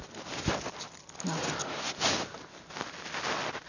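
Clump of mint roots being torn out of soft garden soil by gloved hands: irregular crackling and tearing of roots with crumbling soil, and one sharp snap just under a second in.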